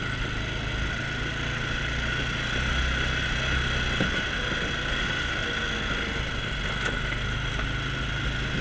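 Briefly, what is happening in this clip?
ATV engine running steadily as it is ridden along a rough dirt trail, with a steady drone and whine.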